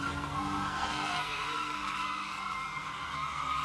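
Car tyres squealing without a break as a car drifts on asphalt in a cloud of tyre smoke, with the engine note running underneath.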